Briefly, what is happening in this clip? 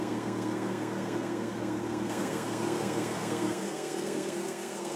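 Outboard motor of a small aluminium boat running steadily under way, with water and wind rushing past.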